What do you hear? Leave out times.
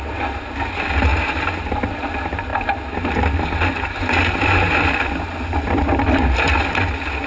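Wind buffeting the microphone of a camera mounted on a Nacra 5.8 catamaran, over water rushing and spraying past the hull at speed. The rushing swells in louder surges several times.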